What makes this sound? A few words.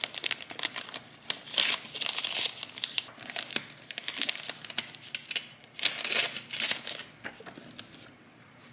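plastic packaging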